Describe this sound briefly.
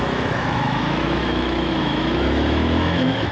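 Honda CB223S's 223 cc single-cylinder, air-cooled four-stroke engine running while the bike is ridden.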